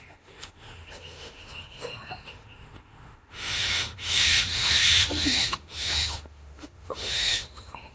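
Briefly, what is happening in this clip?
Close-miked eating by hand: wet mouth clicks, smacking and chewing of rice, pork and raw cucumber.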